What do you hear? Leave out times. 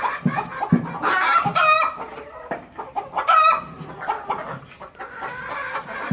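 A flock of Golden Misri and other desi chickens clucking, their short calls overlapping, with a rooster crowing at times.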